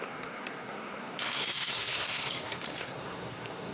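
Plastic and foil food packaging crinkling and rustling for about a second, starting about one and a half seconds in, as a dense run of crackles.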